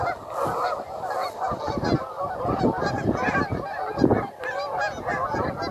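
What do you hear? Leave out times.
A large flock of Canada geese honking continuously, many calls overlapping, as birds take off and fly.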